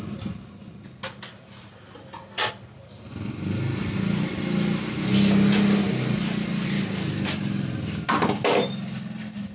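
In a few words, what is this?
motor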